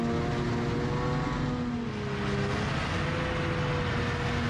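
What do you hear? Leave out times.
Farm tractor's diesel engine running steadily under load, its pitch wavering slightly.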